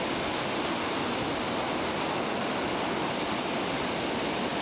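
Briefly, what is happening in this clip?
A few soft knocks.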